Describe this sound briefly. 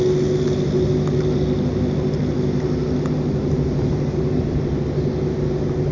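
A steady, low engine drone with several held tones underneath.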